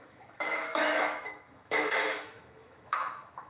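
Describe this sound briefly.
Stainless steel pots and vessels clanking and scraping, in four bursts: two short and two drawn out.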